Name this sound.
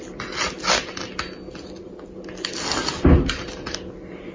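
knife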